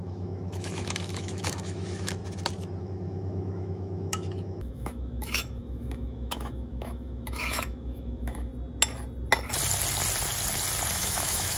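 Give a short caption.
Spoon scraping and clicking against a bowl as chicken wings are tossed in flour.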